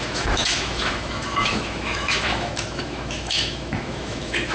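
Cutlery and dishes clinking during a meal: scattered light taps and clicks, with a sharper ringing clink near the end.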